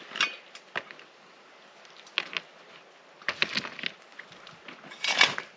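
Metal shovel scraping and scooping ash and gravel in a stone fire ring, in several short separate strokes, with a cluster of strokes just before three and a half seconds in and the loudest, longest scrape about five seconds in.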